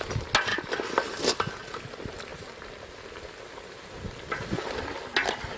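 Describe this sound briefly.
Chunks of meat frying and sizzling in a metal pot over a wood fire, stirred with a wooden spoon that scrapes and knocks against the pot in irregular clicks.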